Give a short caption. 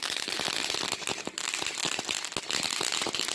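Consumer fireworks firing without a break: dense crackling and popping from fountains and cake shots.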